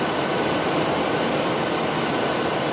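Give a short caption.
Steady cabin noise of a Boeing 737-800 climbing after take-off: the even rush of its CFM56-7B turbofan engines and the airflow, heard from a window seat beside the engine, with a faint steady whine in it.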